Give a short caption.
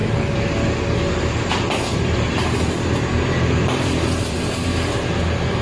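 Stick (arc) welding on a roll-up shutter's steel frame: the electrode arc crackling and hissing steadily.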